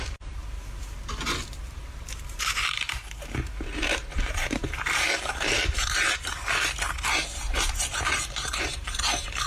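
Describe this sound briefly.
Dry freezer frost being crunched and scraped: a rapid run of crisp crunches.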